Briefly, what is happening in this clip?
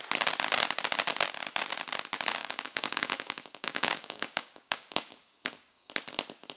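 Crackling ground fountain firework spraying sparks, its crackling stars going off in a dense stream of rapid snapping pops.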